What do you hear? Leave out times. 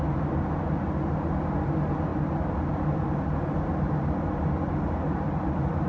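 Steady drone of engine and airflow noise inside the cabin of a Boeing 737-900, even and unchanging.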